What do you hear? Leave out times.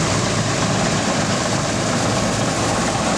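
Bizon Z056 Super combine harvester running while harvesting grain: its six-cylinder diesel engine and threshing machinery make a loud, steady hum.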